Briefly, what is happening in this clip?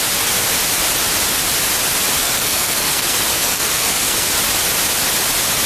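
TV static: a continuous, even hiss, brightest in the high range.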